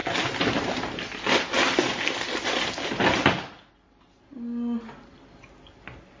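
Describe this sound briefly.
Plastic shopping bags and packaging rustling and crinkling as groceries are rummaged through and lifted out.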